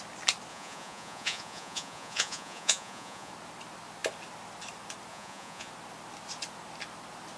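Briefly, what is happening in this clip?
Scattered light clicks and taps from small makeup items and their plastic packaging being handled, a dozen or so at uneven intervals.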